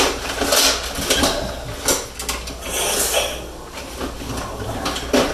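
Nerf foam-dart blasters firing and darts hitting: scattered sharp clicks and knocks, about half a dozen in all, the loudest about half a second in.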